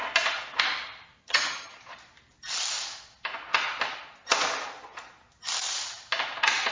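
Milwaukee M12 2457 cordless 3/8-inch ratchet straining in short bursts about once a second against a bolt torqued to 35 ft-lbs; each burst starts sharply and dies away. The ratchet is struggling and fails to break the bolt loose at its claimed 35 ft-lbs.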